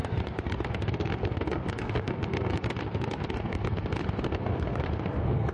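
Aerial fireworks in a finale barrage: many shells bursting in rapid succession, sharp bangs and crackles over a continuous low rumble.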